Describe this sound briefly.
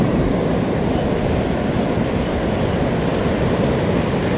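Steady rushing of fast-flowing, churning water in a concrete canal, with wind buffeting the microphone.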